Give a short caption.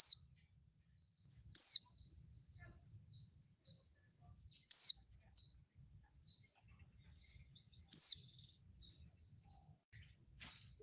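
Female white-eye (pleci) calling.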